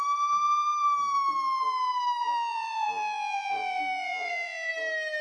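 Police car siren wailing: one long, slow cycle that rises for a moment, falls steadily for several seconds, then sweeps quickly back up near the end before cutting off.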